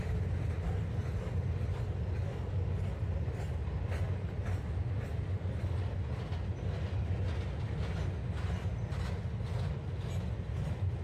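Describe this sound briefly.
Freight cars loaded with long welded rail rolling past: a steady low rumble.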